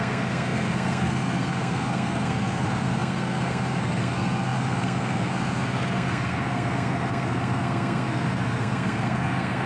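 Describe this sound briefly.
Large John Deere tractor's diesel engine running steadily.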